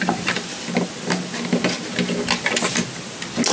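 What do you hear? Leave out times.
Light plastic clicks and taps of Lego pieces being handled as a minifigure is pressed into a vehicle's cockpit.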